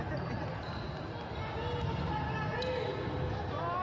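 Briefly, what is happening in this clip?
Volleyballs bouncing on a hardwood gym floor, with the voices of players and spectators echoing in a large hall.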